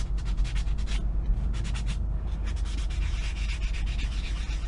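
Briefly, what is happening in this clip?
Polymer clay piece being hand-sanded with a fine wet-and-dry sanding pad, in quick back-and-forth rubbing strokes.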